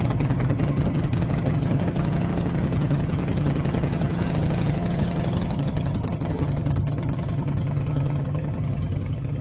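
Harley-Davidson motorcycle's V-twin engine running loud, with a rapid, even pulsing exhaust beat. The bike pulls away and the sound fades over the last couple of seconds.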